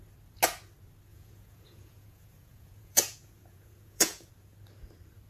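Three short kissing lip-smacks of a person blowing kisses: one just over half a second in, then two more about a second apart after three seconds.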